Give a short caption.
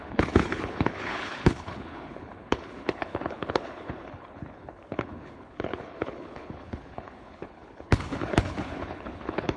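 Fireworks going off all around: a dense, irregular run of sharp bangs and pops, many overlapping.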